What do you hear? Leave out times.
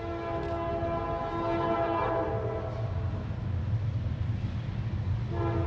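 Norfolk Southern freight train's diesel locomotive approaching and passing, sounding its air horn: a long blast, a short one.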